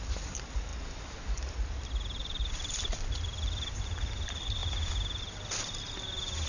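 Insects trilling steadily in the riverside vegetation: one continuous high-pitched trill, with a second, lower trill joining about one and a half seconds in and stopping near the end. Three short clicks stand out.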